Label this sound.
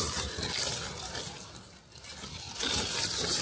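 mushroom handling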